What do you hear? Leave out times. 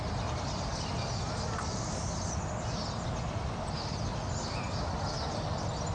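Outdoor ambience.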